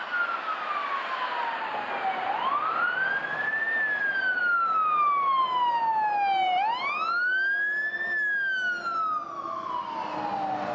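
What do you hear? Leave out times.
Fire engine's siren sounding a slow wail.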